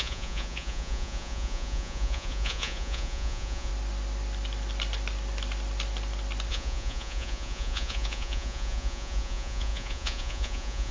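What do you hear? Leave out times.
Computer keyboard typing in short, irregular bursts of keystrokes, faint, over a steady low hum.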